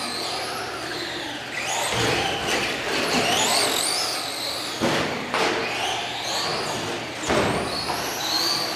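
Electric Traxxas Slash short-course RC trucks racing on carpet, their motor and gear whine rising and falling in pitch as they speed up and slow down. A few sharp thumps cut through it.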